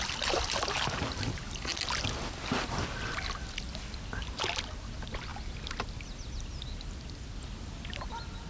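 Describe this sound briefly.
Small boat being rowed on a pond.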